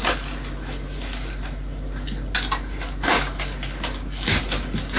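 A few faint, short clicks and taps of hands handling a cardboard toy box while opening it.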